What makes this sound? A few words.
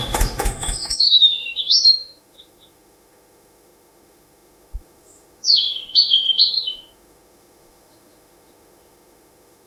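toy motor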